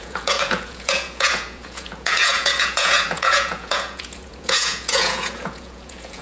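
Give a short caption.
Metal tongs tossing pasta and chicken in a buttery sauce in a stainless steel sauté pan: irregular stirring and scraping strokes, with clicks of the tongs against the pan.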